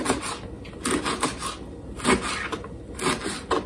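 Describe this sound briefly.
Kitchen knife slicing through a rolled bundle of raw collard green leaves onto a plastic cutting board, cutting them into ribbons.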